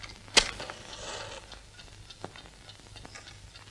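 A single sharp knock, like a small object set down hard on a table, less than half a second in. After it come faint rustling and a few light clicks.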